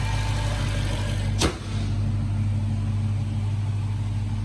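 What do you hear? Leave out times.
Supercharged 6.2-litre HEMI V8 of a Dodge Charger SRT Hellcat idling steadily.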